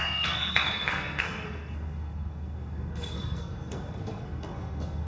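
Basketball being bounced and sneakers thudding and squeaking on a hardwood gym floor, echoing in a large hall; the hits come quickly in the first second and a half, with two high sneaker squeaks, then thin out. A steady low hum runs underneath.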